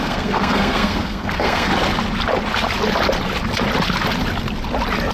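Water splashing and sloshing in quick, irregular splashes as a cast net holding a big fish is worked in a shallow river.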